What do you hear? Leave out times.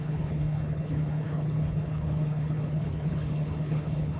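Steady low hum of a ventilation fan, with several sharp clinks and clatters of metal kitchenware scattered through.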